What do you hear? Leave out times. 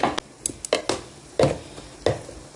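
Metal chopsticks clicking against a pan of boiling instant noodles, with a steady low hum underneath.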